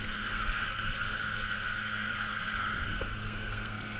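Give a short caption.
A steady low hum with a steadier, higher whine above it, and light wind noise on the microphone.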